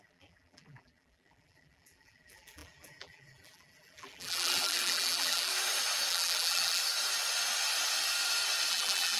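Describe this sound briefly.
A series of scattered sharp knocks.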